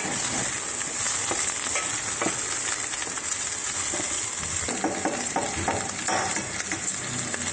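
Chopped Cypriot wine sausages and sliced garlic sizzling steadily in a stainless steel frying pan, stirred with a wooden spatula that scrapes and knocks against the pan, the knocks coming thicker after about five seconds.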